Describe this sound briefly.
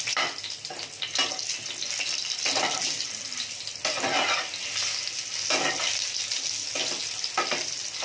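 Whole boiled eggs sizzling in hot oil in a non-stick pan, with repeated scrapes of a metal spatula turning them.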